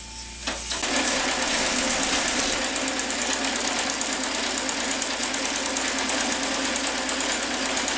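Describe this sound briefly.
Working model of a Marion 91 steam shovel running: its small engine and gearing clatter over a steady hiss.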